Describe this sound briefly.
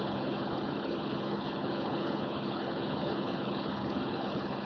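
Spitfire's V12 piston aero-engine and propeller in steady cruise, a constant even drone heard from inside the cockpit.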